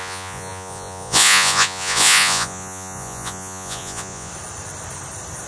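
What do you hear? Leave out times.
Suppressed gunshots from a pistol and an AR-style carbine, fired as single shots and quick strings of two or three, about a dozen bursts spread through.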